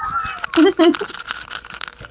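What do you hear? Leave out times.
People laughing hard.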